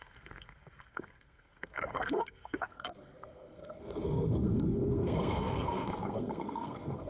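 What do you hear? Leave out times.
Humpback whales calling underwater: long held moans and short whoops that bend up and down in pitch.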